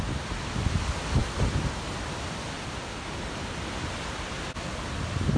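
Water gushing out of a dam's outlet works into the tailwater below: a steady, unbroken rush of churning whitewater.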